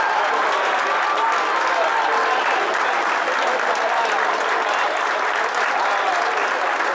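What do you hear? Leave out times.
Football stadium crowd shouting and cheering after a goal, many voices at once with high shouts rising above them.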